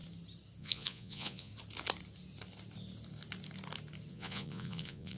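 Small clear plastic bag crinkled and picked open by fingers: scattered faint crackles and snaps, busiest in the second half.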